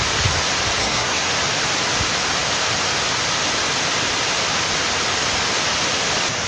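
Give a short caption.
Water overflowing a dam's concrete spillway, a steady, even rushing sound of a wide sheet of water pouring down the slope.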